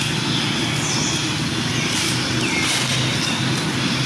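Outdoor ambience: a steady low rumble with several short, high bird chirps scattered through it.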